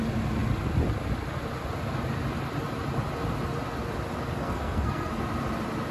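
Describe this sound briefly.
Ferrari 812 Superfast's 6.5-litre V12 running at low revs as the car drives slowly in traffic.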